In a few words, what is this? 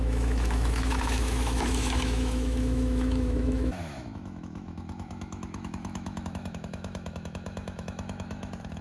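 chainsaw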